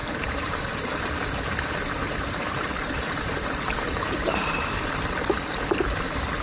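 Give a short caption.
Water running and trickling steadily at a hot spring.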